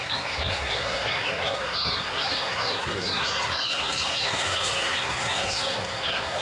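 Small birds chirping: a quick run of short, high chirps, a few each second, with several birds overlapping and busiest around the middle.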